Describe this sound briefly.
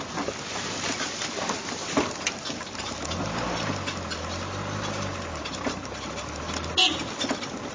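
Off-road vehicle driving slowly over a rough, rutted dirt track: steady engine and drivetrain noise with rattles and knocks from the bumps.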